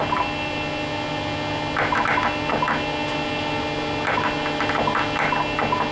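Plastic keypad buttons on an NEC SV8100 desk phone clicking as they are pressed, in three short runs of quick presses, over a steady electrical hum. The repeated presses step one key through its letters while a speed-dial name is typed in.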